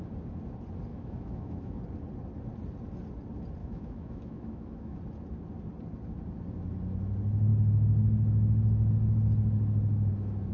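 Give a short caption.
V8 engine and road noise of a 2004 Chevy Avalanche Z71 heard from inside the cab while driving.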